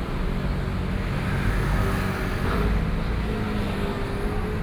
Minzu E. Rd., Zhongshan Dist. - walking on the Road
Dogs barking, Traffic Sound, Various types of automotive shop, Binaural recordings, Zoom H4n+ Soundman OKM II